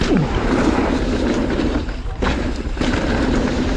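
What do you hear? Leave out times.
Mountain bike being ridden along a trail: tyres rolling over a rough surface and wind on the microphone, with frequent knocks and rattles from bumps.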